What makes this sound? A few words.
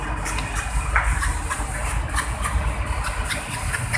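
vegetable peeler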